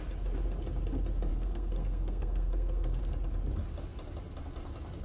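An egg rattling and knocking against the bottom of a steel saucepan of boiling water, many small quick clicks over a low steady hum that fades about four seconds in.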